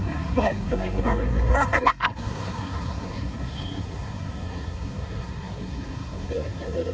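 Auto-rickshaw engine running with a low rumble as the vehicle drives along, heard from inside the open cabin with voices over it. About two seconds in, the sound changes abruptly to a steady rushing road noise with faint talk.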